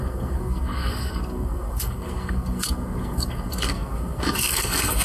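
Close-up chewing of food, with a few sharp crunches about two and three seconds in and a quicker run of them near the end, over a steady low rumble.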